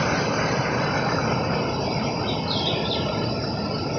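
Stream water running over rocks, a steady rushing hiss, with a couple of faint high chirps a little before three seconds in.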